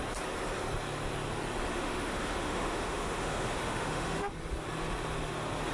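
Steady riding noise from a Kawasaki Versys 250 motorcycle on the move in city traffic: engine and wind on the microphone. About four seconds in comes a short beep-like blip.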